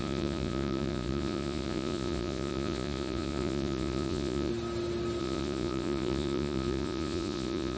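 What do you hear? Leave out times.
Hydraulic power unit of a scrap metal baler running with a steady hum of a few held tones while its cylinders swing the lid closed.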